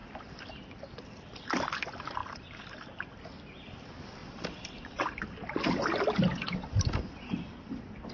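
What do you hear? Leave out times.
Paddling a wooden canoe on calm water: a few paddle strokes splash and drip.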